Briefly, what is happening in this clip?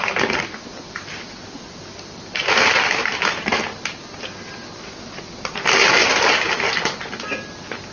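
Crisp rustling and crackling of fresh mixed salad leaves being handled and dropped into a ceramic bowl.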